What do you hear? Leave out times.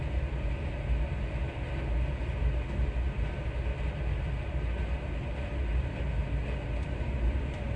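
Steady low rumble and rushing noise on the deck of the moving Silja Symphony cruise ferry, with wind buffeting the microphone.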